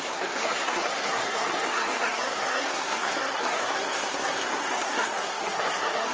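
Several dirt-track pure stock race cars' engines running at racing speed around the oval, several cars at once. The sound is a steady, dense blend with faint shifting engine pitches.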